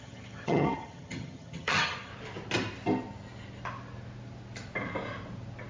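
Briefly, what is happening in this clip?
Serving ladle and cutlery clinking and scraping against a stainless steel cooking pot and dinner plates.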